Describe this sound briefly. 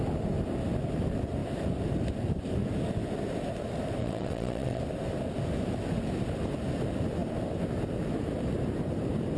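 BMW E46 330d Touring driving over snow, heard from a camera mounted on the outside of the car: a steady, loud low rumble of wind and tyre noise with no distinct engine note standing out.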